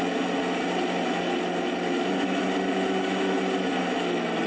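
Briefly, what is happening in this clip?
Simulated engine sound from an ESS-One sound module in an RC monster truck, playing its stock out-of-the-box sound file.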